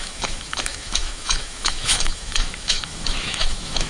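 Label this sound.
footsteps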